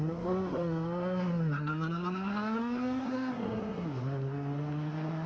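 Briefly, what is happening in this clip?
Sports car engines: a 2017 Acura NSX accelerating away through three upshifts, its pitch climbing and dropping back with each shift.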